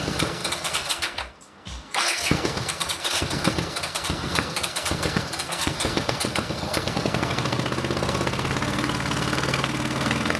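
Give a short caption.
Honda CX motorcycle V-twin being started: it fires unevenly in ragged pulses, almost dies briefly.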